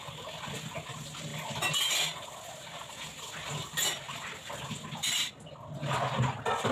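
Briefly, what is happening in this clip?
Kitchen tap running into the sink while utensils clink and clatter.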